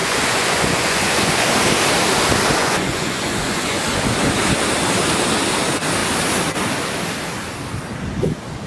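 Sea surf breaking on a beach in a steady wash, with wind buffeting the microphone.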